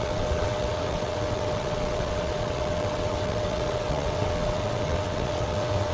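Steady room tone: an even hiss with a low rumble and a thin, steady whine, with no other sound.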